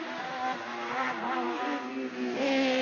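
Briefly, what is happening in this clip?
Racing car engines revving hard, pitch climbing and falling back again and again as the cars accelerate and brake between the cones of a slalom course. More than one car is heard in turn.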